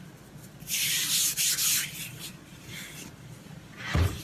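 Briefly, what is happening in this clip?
Rolling pin pushed over floured dough on a cutting board: two long rubbing, scraping passes.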